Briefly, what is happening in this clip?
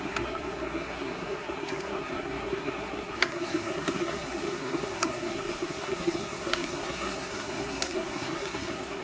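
Steady machine hum with a strong low tone, with scattered light clicks and scrapes of a metal spoon against a stainless steel bowl as a creamy fruit salad is stirred.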